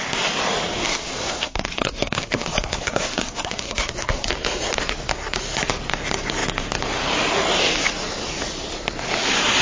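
Long fingernails scratching on chocolate bar packaging, then quick sharp tapping on it, several taps a second, from about two to seven seconds in, then scratching again.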